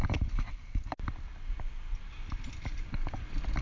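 Mountain bike rolling fast over a rough dirt trail: irregular rattling clicks and knocks from the bike shaking over bumps, over a steady low rumble of tyres and wind, with the clatter densest and loudest near the end.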